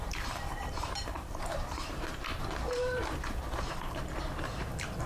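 Close-up eating sounds: chewing noodles and green onions with small crunches and mouth clicks, and a metal spoon clinking and scraping in the bowl.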